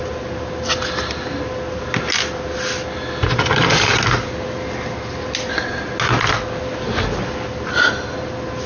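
Scattered light clicks and taps of 3D-printed PLA plastic strips being handled and set down on a paper-covered table, with a longer rustle about three and a half seconds in. A faint steady hum runs underneath.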